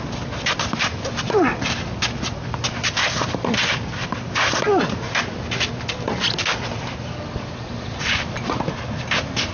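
A tennis rally on a hard court: sharp pops of racket strikes and ball bounces every second or so, with footsteps. Several strokes come with a short grunt that falls in pitch.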